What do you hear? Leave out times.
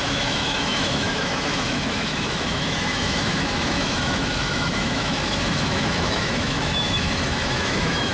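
Empty Union Pacific coal hoppers rolling by with steady wheel-on-rail noise and high wheel squeal.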